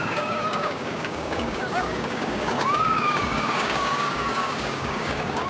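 Roller coaster riders screaming over the rush and rattle of the moving train. One long scream starts about two and a half seconds in, with shorter ones near the start and the end.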